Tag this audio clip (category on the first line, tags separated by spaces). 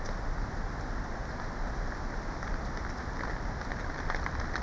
Soundscapes > Nature
alice-holt-forest natural-soundscape artistic-intervention field-recording raspberry-pi nature data-to-sound soundscape Dendrophone sound-installation weather-data modified-soundscape phenological-recording